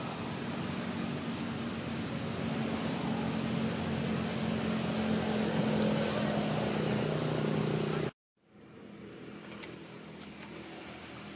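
A motor vehicle's engine running nearby, with a low hum that slowly grows louder; it cuts off suddenly about eight seconds in, leaving quieter outdoor background with a few faint clicks.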